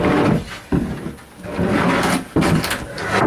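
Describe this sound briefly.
A sheet of marine-grade plywood scraping and sliding over the boat's stringers and bulkhead edges as it is worked into place for a deck panel.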